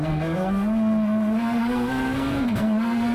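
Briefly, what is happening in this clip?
Renault Clio R3 rally car's engine at full effort, heard from inside the cockpit and held high in the revs.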